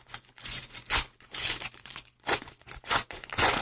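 A trading-card pack wrapper being torn open and crinkled by hand, in a string of short, irregular rustling bursts.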